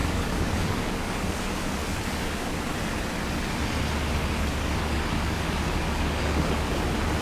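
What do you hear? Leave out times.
Heavy rain pouring down and splashing on wet city pavement, a loud steady hiss.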